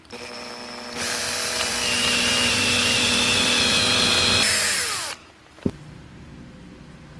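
Cordless drill driving a thread tap into an aluminium part: the motor starts about half a second in, runs with a steady whine for about four seconds, then winds down with a falling pitch. A single sharp click follows shortly after.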